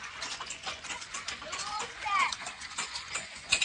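A pair of Percheron horses pulling a horse-drawn riding plough: a steady run of clinks and knocks from harness and plough, with hoof steps. A few short high squeaks come about two seconds in.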